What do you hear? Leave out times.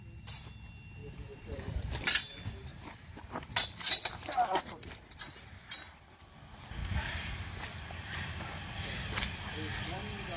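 Steel sparring longswords clashing: a series of sharp metallic clinks.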